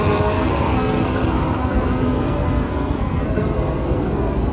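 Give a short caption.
Road traffic rumble with a motor vehicle's engine hum whose pitch drifts slowly down as it gradually fades.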